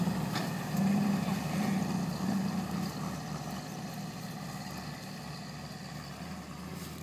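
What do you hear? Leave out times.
A GMC pickup and an early Ford Bronco running hard under load as the Bronco tows the pickup, in two-wheel drive, across dry dirt and grass, its rear tires spinning.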